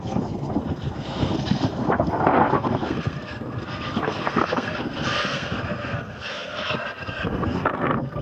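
Steady rumble of a freight train of tank wagons running away down the line, easing off slightly, with wind buffeting the microphone.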